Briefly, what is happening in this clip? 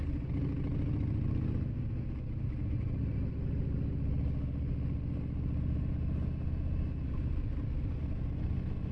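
Harley-Davidson V-twin motorcycle engine running steadily while riding.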